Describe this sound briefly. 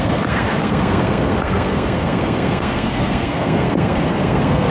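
Steady rush of river water over small cascades and falls, mixed with wind on the microphone.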